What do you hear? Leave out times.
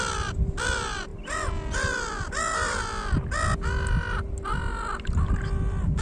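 A flock of brown-headed gulls calling.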